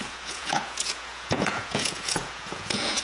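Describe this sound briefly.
Hammer striking a screwdriver used as a chisel, and tapping the wood directly, to break cut wood blocking loose inside a wall cavity: irregular sharp knocks, often in quick clusters, with a couple of short scraping stretches between them.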